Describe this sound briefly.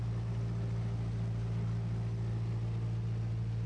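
Single-engine Cessna's piston engine and propeller heard from inside the cabin, running steadily while taxiing.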